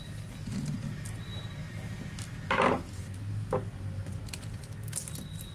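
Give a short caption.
Light clicks and knocks of a screwdriver and small metal and plastic laptop parts being handled as the CPU cooling fan and copper heatsink assembly is unscrewed and lifted out, over a steady low hum.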